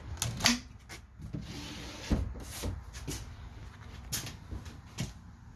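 An RV refrigerator door being pushed shut, with a loud knock about half a second in, followed by several lighter knocks and clicks.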